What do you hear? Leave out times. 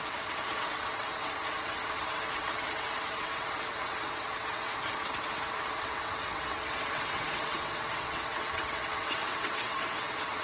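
Canister pet grooming blower dryer running steadily on a dog's coat: a constant rush of air with a steady high whine from its motor.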